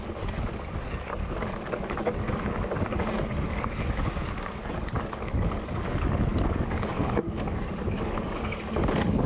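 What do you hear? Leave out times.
Wind buffeting the microphone of a Cube Reaction mountain bike rolling fast down a dirt singletrack, with tyre noise on the dirt and scattered rattles and knocks from the bike over bumps.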